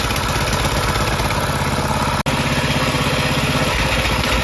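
Mini bike's small single-cylinder engine running at a steady idle just after being pull-started, its freshly cleaned carburetor now letting it run properly. The sound drops out for an instant about halfway through.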